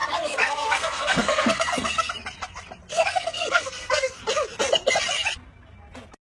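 Rapid, high-pitched cackling laughter in quick repeated bursts, dying away in the last second or so.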